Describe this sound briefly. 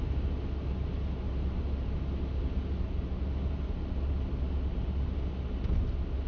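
Car driving along, a steady low rumble of road and engine noise on a snowy road.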